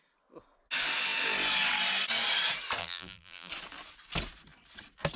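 Rigid foam insulation board scraping against a plywood box for about two seconds, starting about a second in, then several sharp knocks of the board against the plywood as it is fitted inside.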